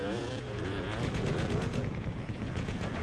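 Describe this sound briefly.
Several enduro dirt bike engines, two-stroke KTMs among them, revving up and down at once with their pitches crossing, as the bikes are worked up a steep dirt climb.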